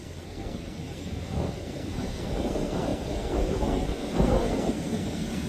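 Large sportfishing yacht running at speed, its engines and churning wake heard as a low rumbling rush, with wind buffeting the microphone. It grows louder about halfway through.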